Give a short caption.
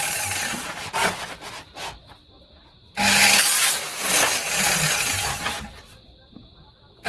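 Mitre saw cutting plastic (PVC) ceiling molding.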